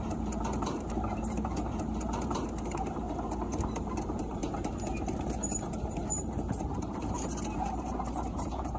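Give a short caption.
Komatsu D31PX crawler dozer's diesel engine running steadily, with a dense clatter of many small clicks over it.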